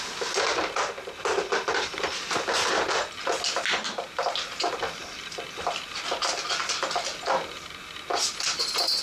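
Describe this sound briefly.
Hard plastic of a dog treat puzzle clattering and clicking as a dog noses and paws at it, knocking its drawers and loose plastic pieces against the floor. The knocks come in irregular runs.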